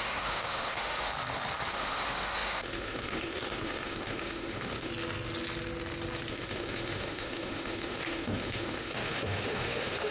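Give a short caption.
Food sizzling as it fries in a pan, with stirring, cut into several short takes that change abruptly in level.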